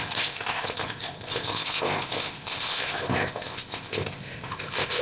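Plastic snack wrapper crinkling in irregular bursts as it is handled and pulled open.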